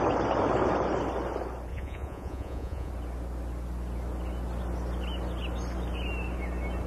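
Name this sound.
bird flock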